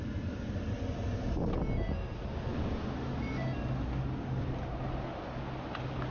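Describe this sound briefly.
2017 Ford F-150 pickup's engine idling steadily.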